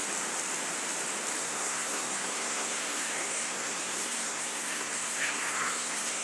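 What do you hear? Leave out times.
Heavy rain falling steadily, a constant hiss of downpour on wet ground and puddles.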